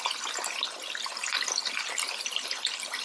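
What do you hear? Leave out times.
Breaded wild hog steaks deep-frying in hot peanut oil in a cast iron Dutch oven. A soft fizz runs throughout with many small, irregular pops and crackles: the bubbling of moisture cooking out of the meat.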